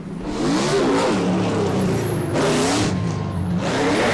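A racing engine revving hard, its pitch climbing and falling again and again. There is a louder rush of noise about two and a half seconds in and again near the end.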